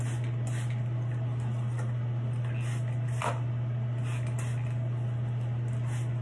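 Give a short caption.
Plastic trigger spray bottle squirting water onto hair.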